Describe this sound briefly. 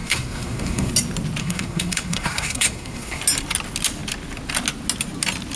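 Several soldiers fixing socket bayonets onto flintlock muskets.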